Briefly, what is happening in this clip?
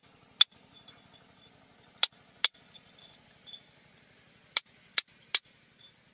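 Metal chisel tapping and chipping at wet rock around an embedded crystal.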